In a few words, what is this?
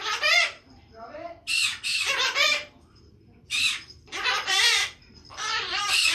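parrot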